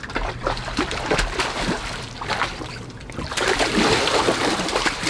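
A hooked bowfin thrashing and splashing at the surface beside a dock as it is fought and netted. There are irregular spatters and slaps of water, growing heavier and more continuous a little past halfway.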